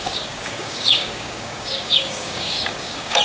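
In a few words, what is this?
bird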